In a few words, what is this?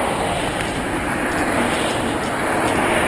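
passing car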